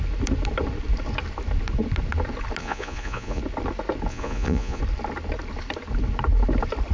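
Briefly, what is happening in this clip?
Kayak paddles dipping and splashing in river water, with water washing along the hull of an inflatable kayak over a low rumble. Sharp splashes and clicks come at irregular moments all through.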